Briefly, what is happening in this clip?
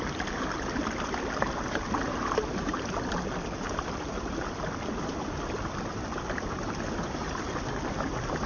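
Shallow rocky stream flowing and splashing over stones: a steady rush of running water.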